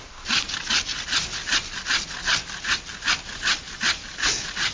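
Silky Gomboy folding pull saw cutting through a branch in steady back-and-forth strokes, about two and a half a second, starting about half a second in. The blade cuts on the pull stroke.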